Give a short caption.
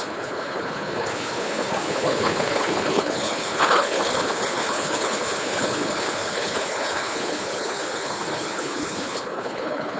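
Automatic circular saw for cutting steel bar, running through its automatic cycle.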